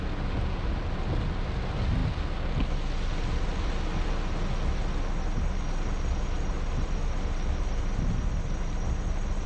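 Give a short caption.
Heavy rain falling on a car's roof and windshield, heard inside the cabin as a steady dense hiss, with a low vehicle rumble underneath.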